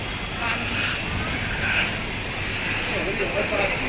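Busy street ambience: a steady low rumble of road traffic and taxis, with passers-by talking indistinctly, the voices clearest near the end.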